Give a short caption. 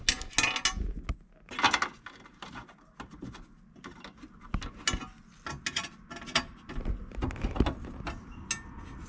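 Bolts being run into a truck's battery tray with hand tools: ratchet clicking, knocks and metal clatter.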